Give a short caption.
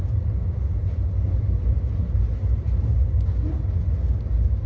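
Steady low rumble of an ICF passenger coach running at speed, heard from inside the coach: wheels on rail and the bogies under the floor, with faint scattered ticks over it.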